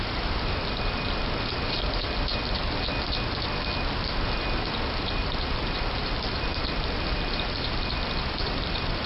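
A hedgehog crunching dry kitten biscuits from a dish: many quick, irregular, crisp clicks of chewing over a steady hiss.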